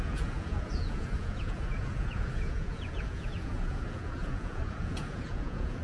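Street ambience: a steady low rumble of road traffic, with a few short, high bird chirps in the first half.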